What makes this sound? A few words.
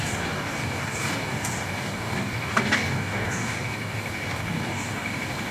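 insect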